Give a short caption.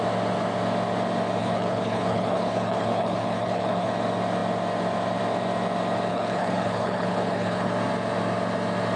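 Engine and propeller of a TL Ultralight Sting light aircraft droning steadily in cruise flight, heard from inside the cockpit.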